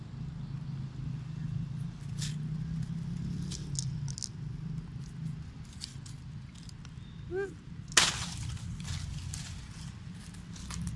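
Macaques moving over dry leaves on a forest floor: scattered light rustles and crackles under a low steady hum. About seven and a half seconds in comes a short squeak, followed at once by a sharp knock, the loudest sound.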